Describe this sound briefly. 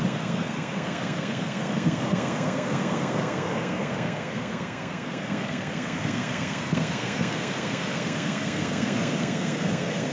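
Rough surf breaking and washing up a sandy beach: a continuous rush that swells and eases.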